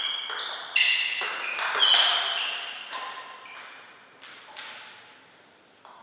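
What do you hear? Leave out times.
Table tennis rally.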